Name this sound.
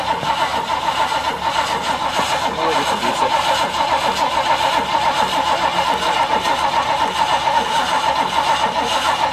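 truck engine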